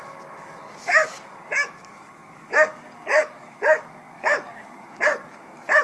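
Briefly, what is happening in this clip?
Dog barking at a protection-training decoy: about twenty sharp barks, mostly in quick pairs.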